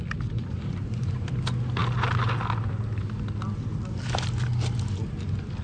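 A steady low engine drone, with scattered clicks and crunches from a dog eating dry food out of a hand and from pebbles shifting underfoot.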